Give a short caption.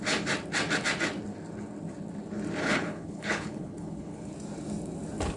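A soapy sponge being squeezed and worked in dish-soap foam: short wet squelches.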